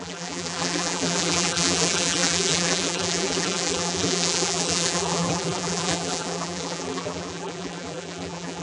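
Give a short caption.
Sea surf.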